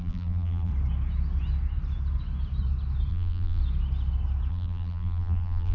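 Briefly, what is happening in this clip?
Small birds chirping and twittering in many short calls, over a steady low rumble of wind on the microphone.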